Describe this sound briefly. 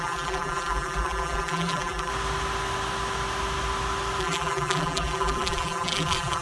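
Canaan AvalonMiner Bitcoin ASIC miner running, its cooling fan blowing with a steady whir carrying two steady tones over a low rumble.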